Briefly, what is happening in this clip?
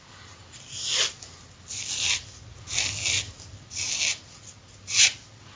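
Thin cord being pulled through the tight strands of a rope knob-covering knot, as a filler cord is stitched into its gaps: a run of about eight short rubbing swishes.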